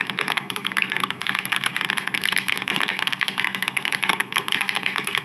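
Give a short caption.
Fast typing on a Zoom65 EE V2 mechanical keyboard with factory-lubed Rama Duck switches, a carbon-fibre plate, full foam and Domikey WoB keycaps: a dense, steady run of key clicks.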